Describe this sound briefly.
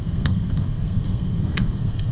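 Computer keyboard keys being typed in an irregular run of sharp clicks as numbers are entered into a calculator, over a steady low hum.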